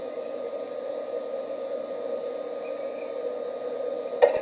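Steady hum and hiss from a nest-box camera's audio feed. Near the end comes a sudden knock and scrabble at the box as a nuthatch arrives.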